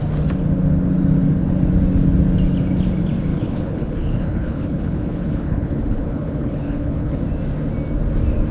Currumbin Waters QLD, Australia - Drawing sound maps
Under the play field shelter, children shut their eyes and listen to the sounds around them, then interpret the sounds they can hear into sound maps, drawing with pencils on paper. Listen out for the gecko and other sounds too!
Part of a September holiday 'Sounds in Nature' workshop run by Gabrielle Fry, teaching children how to use recording equipment to appreciate and record sounds in familiar surroundings. Recorded using a Rode NTG-2 and Zoom H4N.